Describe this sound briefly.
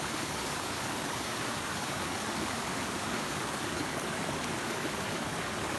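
Steady rush of whitewater pouring over boulders in a rocky mountain stream's rapids.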